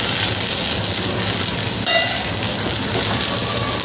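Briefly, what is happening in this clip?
Sabudana khichdi sizzling in a hot kadhai as it is stirred and tossed with a spatula, with a steady hiss and a few sharp clicks of the spatula against the pan.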